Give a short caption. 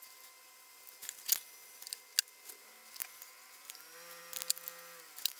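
Small handling noises on a turntable chassis: scattered clicks, taps and rubbing as cotton swabs clean the metal tonearm guide rod and its shelf.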